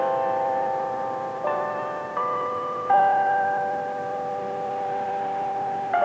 Old Main Lawn, Fayetteville, AR, USA - Alma Mater Bells, University of Arkansas Campus
Recording of the daily Alma Mater bells that sound from Old Main on the University of Arkansas campus. Recorded with an Olympus microcassette recorder.
25 October, 17:00